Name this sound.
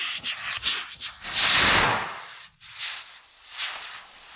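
model rocket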